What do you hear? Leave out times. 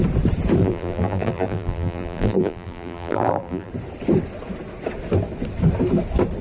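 Water slapping and knocking against a small boat's hull in irregular bursts, with scattered sharp clicks from fishing pliers and line being handled.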